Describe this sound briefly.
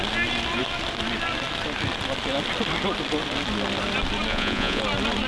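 Distant shouts and calls of players across a football pitch over a steady hiss.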